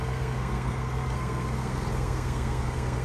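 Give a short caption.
Heavy diesel engine running steadily at a constant speed, with a low hum and a faint steady whine above it.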